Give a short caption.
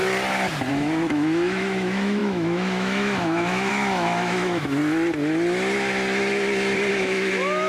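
A Can-Am Maverick X3 Turbo side-by-side's turbocharged three-cylinder engine, running through a Yoshimura exhaust with the stock catalytic converter still fitted, being driven hard.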